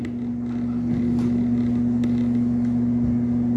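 Steady electrical hum from an amplified sound system, a constant low drone with a few faint clicks.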